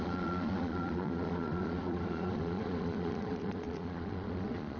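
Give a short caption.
Hitachi hydraulic excavator's diesel engine running steadily as the machine swings its boom and works its bucket, with a higher tone that comes and goes.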